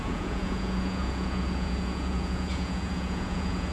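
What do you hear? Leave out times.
Diesel engines of Hino dump trucks and excavators running, a steady low rumble with a constant engine hum.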